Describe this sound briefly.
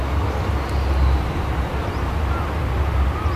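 Outdoor ambience beside railway tracks: a low rumble that slowly grows louder, with a few faint bird chirps.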